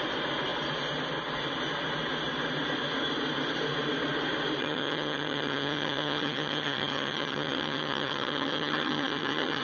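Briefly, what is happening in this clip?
Freight train cars (hoppers and tank cars) rolling past at speed: a steady rumble and rush of steel wheels on the rails.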